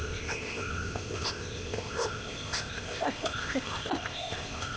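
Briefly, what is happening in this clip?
Night-time insect chorus.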